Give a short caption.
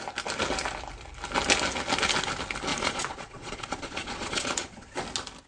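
Raisins shaken out of a crinkling plastic bag into a plastic beaker, with light irregular ticks as they drop. After a brief cut, a hand-held immersion blender runs steadily, blending cottage-cheese casserole batter; the blender is the loudest sound.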